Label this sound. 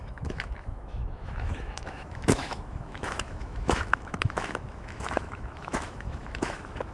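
footsteps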